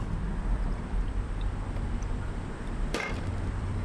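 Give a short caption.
Steady road traffic noise with a low rumble.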